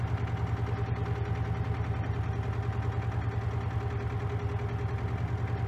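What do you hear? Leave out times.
Ursus C-330 tractor's two-cylinder diesel engine running steadily while the tractor drives slowly, heard from inside the cab.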